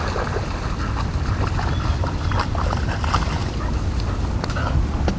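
A dog paddling through creek water and scrambling out onto the bank: faint small splashes and rustles, more frequent in the second half, over a steady low background rumble.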